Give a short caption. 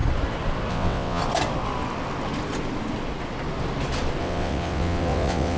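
Street traffic rumble, with a few short sharp clicks as a wheel clamp is fitted to a van's front wheel.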